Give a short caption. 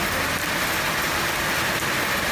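Steady heavy rain.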